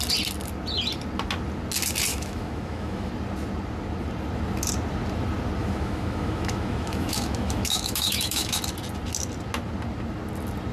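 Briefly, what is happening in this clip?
Small irregular clicks, taps and scrapes of hard sugar-coated chocolate candies and plastic candy tubes being handled and set down on a tabletop, with a few short rustling bursts, over a steady low hum.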